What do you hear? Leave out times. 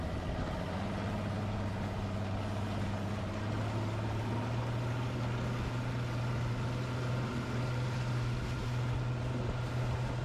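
Bass boat's motor running while the boat moves through the water.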